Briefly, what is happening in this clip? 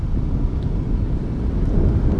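Pickup truck driving slowly on a dirt road: a steady low rumble of engine and tyres.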